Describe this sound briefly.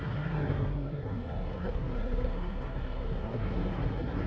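Farm tractor engine running steadily.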